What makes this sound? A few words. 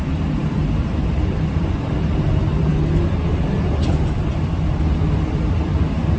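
bus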